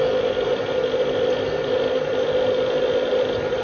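A steady machine hum with a constant low tone, holding an even level throughout.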